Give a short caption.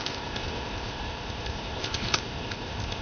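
Scattered small clicks and crinkles of fingers working a netbook LCD's ribbon-cable connector and its holding tape loose, over a steady low background hum.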